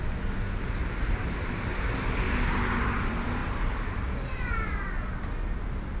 中山區集英里, Taipei City - walking in the Street
walking in the Street, MRT train sound